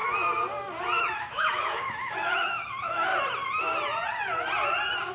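Several newborn puppies whimpering and crying at once, their high calls overlapping and rising and falling without a pause.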